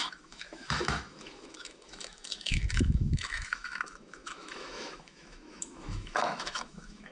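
Raw eggs being cracked: a few sharp cracks of eggshell, with a dull thud about three seconds in as egg goes into the blender jar of vegetable pulp.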